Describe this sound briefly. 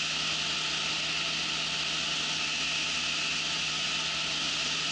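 Ultralight trike's engine and pusher propeller running steadily in flight, a constant droning hum under heavy rushing wind noise on the microphone.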